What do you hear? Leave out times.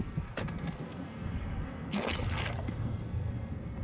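Steady wind rumble on the microphone in an open fishing boat.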